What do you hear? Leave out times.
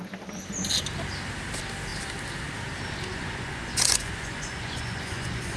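Rustling in grass over a steady outdoor background hiss.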